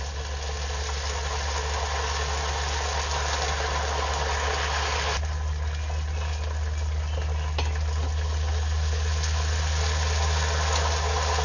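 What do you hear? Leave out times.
Ghewar batter frying in a pot of hot oil: a steady, busy sizzle with a low hum underneath.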